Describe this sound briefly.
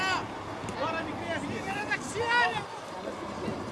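High-pitched shouted calls from players and people at the pitch side during a girls' football match, several short shouts over open-air background noise.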